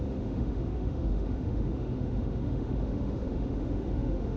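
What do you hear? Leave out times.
Car cabin noise while driving: a steady low rumble of engine and tyres on the road.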